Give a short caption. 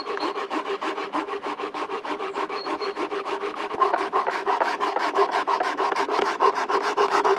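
A hand tool worked rapidly back and forth on a wooden stick.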